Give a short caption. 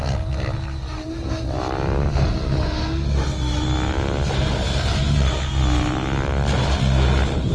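Radio-controlled helicopter flying aerobatics.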